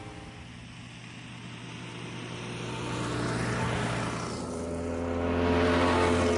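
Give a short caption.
Vintage car engine running as the car drives along.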